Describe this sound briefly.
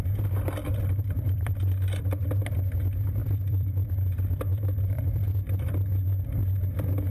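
Steady, loud low rumble of a bicycle rolling along the street: road vibration and wind carried through a seat-post-mounted action camera in its waterproof housing. Small knocks from bumps are scattered through it.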